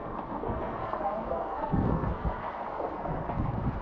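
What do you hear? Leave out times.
Shallow river water rushing and gurgling around wading legs, with sloshing steps and wind on the microphone.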